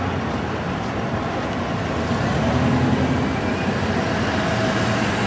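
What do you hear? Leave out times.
Street noise: a steady rumble of traffic mixed with indistinct voices.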